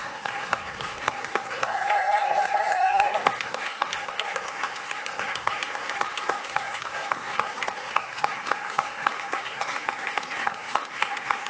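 Audience applauding steadily, a dense patter of many hands clapping. About one and a half seconds in, a single held high tone rises above the clapping for about a second and a half.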